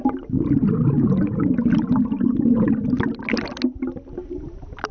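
Swimming-pool water heard underwater through a GoPro's waterproof housing: a muffled churning and bubbling with scattered sharp clicks, as children kick and move about in the water. It thins out about four seconds in, with one sharp click near the end.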